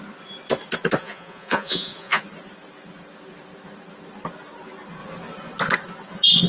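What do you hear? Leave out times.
Computer keyboard keystrokes as a terminal command is typed: scattered sharp key clicks, some in quick pairs and runs of three, with pauses between, over a steady low hum.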